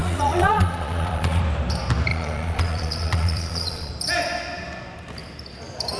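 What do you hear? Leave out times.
Basketball game sounds in a large indoor gym: the ball bouncing on the wooden court and players calling out, echoing around the hall.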